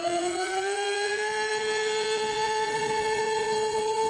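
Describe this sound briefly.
Civil defense siren winding up as an emergency alert alarm.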